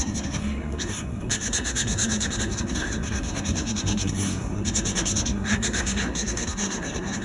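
Felt-tip marker scratching and rubbing on paper in quick short strokes, colouring in; faint.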